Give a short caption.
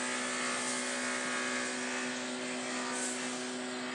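A steady mechanical drone with a constant hum over an even hiss, unchanged throughout.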